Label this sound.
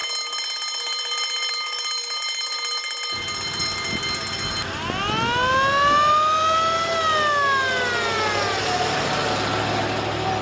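siren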